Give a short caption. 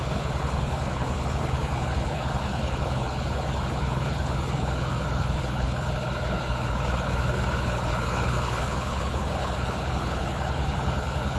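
Ford 3610 tractor's three-cylinder diesel engine running steadily under heavy load while pulling an overloaded trolley of sugarcane.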